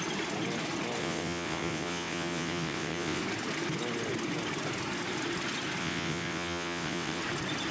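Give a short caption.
Steady rattle and clatter of a miniature steam railway train under way, heard from a passenger seat just behind the locomotive: the small-gauge wheels running over the track together with the working miniature steam locomotive.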